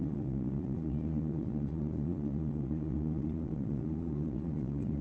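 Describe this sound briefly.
Steady, even drone of a Boeing 737 MAX 9's CFM LEAP-1B turbofan engines and rushing airflow in flight, heard inside the economy cabin from a window seat behind the wing.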